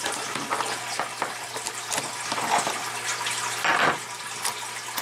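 Small metal mount parts clicking and knocking as they are handled on a countertop, with a louder clatter about four seconds in as pieces are set down, over a steady hiss.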